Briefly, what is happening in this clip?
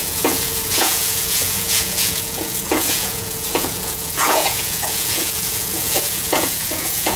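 Metal spoon stirring and scraping sago pearls (sabudana khichdi) around a metal kadhai, with repeated irregular scrapes and clinks over a steady sizzle of the food frying.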